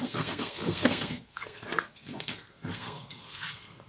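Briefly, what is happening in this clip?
Hands rubbing and pressing a freshly glued sheet of paper flat onto a cardboard album page.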